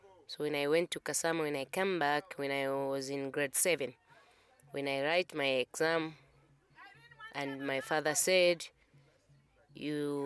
Old Independence Stadium, Lusaka, Zambia - Tasila Phiri – I can do this…
…we continued in Mary’s friendly car, making a recording with Tasila Phiri, a dancer, choreographer and trainer member of ZAPOTO. Like Mary, Tasila is based at Kamoto Community Arts and often collaborates with Mary in their projects. Here she tells, how things started for her…